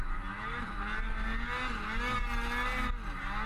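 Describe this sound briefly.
Turbocharged Ski-Doo 850 two-stroke twin snowmobile engine running under load in deep powder, its pitch rising and falling again and again as the throttle is worked.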